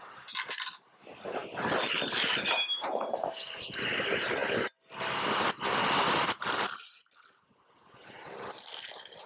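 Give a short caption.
Steel motorcycle fork parts and tools clattering and clinking as a front fork is worked on by hand. The fork tube and a long T-handle damper-rod tool knock about and are set down with sockets on cardboard, with a few short metallic rings.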